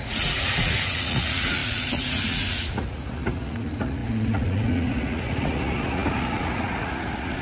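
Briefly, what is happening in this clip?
Steam locomotive C58 363 pulling away.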